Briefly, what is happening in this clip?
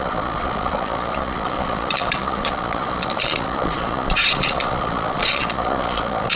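A tubing cutter spun by hand around a steel 12-gauge shotgun barrel, its cutting wheel scoring the metal.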